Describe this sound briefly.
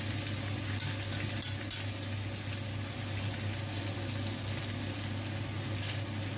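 Chicken pieces and potato slices sizzling steadily as they fry in a pan, with a few sharp clicks of the metal spoon and wooden spatula knocking against the pan as the food is stirred, over a steady low hum.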